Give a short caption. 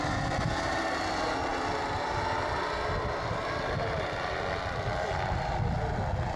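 Small propeller motor of a radio-controlled powered paraglider droning steadily overhead, its pitch drifting slowly as it flies past.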